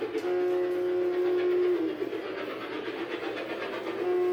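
G scale model steam locomotive's sound system blowing its whistle: one long steady blast that dips in pitch as it ends, then a second blast starting near the end. Underneath runs the steady sound of the train moving along its track.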